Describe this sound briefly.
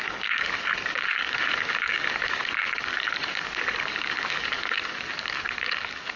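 Weevil larvae scraping and gnawing inside rice grains, picked up by a high-sensitivity vibration recording.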